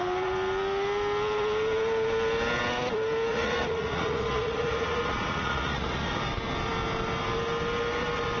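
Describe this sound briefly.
2006 Yamaha YZF-R6 supersport's inline-four engine at racing revs, heard from an onboard camera with wind rushing past. Its pitch climbs with quick upshifts that briefly dip the note, eases down and climbs again.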